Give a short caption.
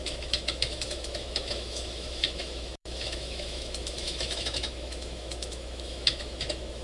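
Typing on a computer keyboard: several short runs of keystrokes with pauses between them, over a steady low hum.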